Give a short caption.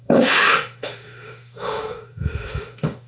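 A man breathing hard while exercising.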